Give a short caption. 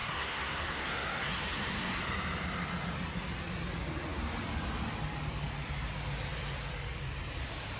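Pressure washer spraying water onto a car's painted body panel, rinsing off soap: a steady hiss of spray over a low, steady hum.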